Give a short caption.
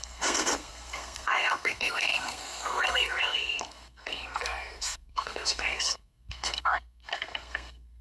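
Close-miked ASMR eating sounds: crunchy bites and chewing in many short bursts, with some soft voice sounds among them.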